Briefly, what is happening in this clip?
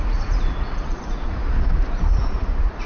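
Outdoor ambience: small birds chirping in short, high notes over an uneven low rumble.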